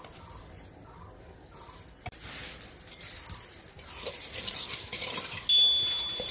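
Hands mixing raw fish pieces with spice powder and onion in an aluminium pot, a soft wet rubbing with small taps. About five and a half seconds in, a sharp metallic clink rings on for about a second.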